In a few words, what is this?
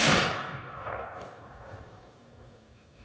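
rifle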